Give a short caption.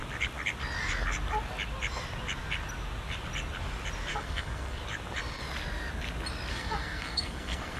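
Ducks quacking on and off, mixed with many short chirps of small birds, over a steady low rumble.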